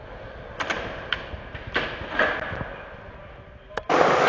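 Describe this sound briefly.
Skateboard wheels rolling over smooth concrete, with repeated sharp clacks of tail pops, flip tricks and landings.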